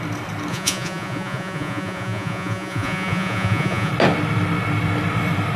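A single scissor snip through label paper about half a second in. Then the loudest sound: one sharp knock of a glass oil dispenser set down on a stainless steel counter. A steady low hum runs underneath.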